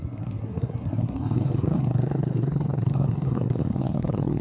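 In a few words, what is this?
motorcycle engine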